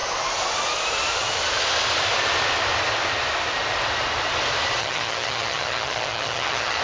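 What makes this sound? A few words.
jet engine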